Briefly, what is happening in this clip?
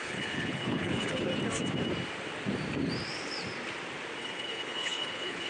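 Open-air courtyard ambience.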